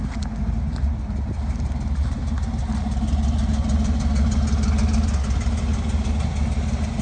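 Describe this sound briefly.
V8 engine of a 1946 International Harvester rat rod pickup idling with a steady low rumble.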